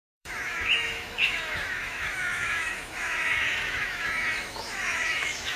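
Swallow-tailed manakins calling: a string of overlapping calls, each falling in pitch, repeated every half second to a second. This is the chorus of several males at their cooperative courtship display.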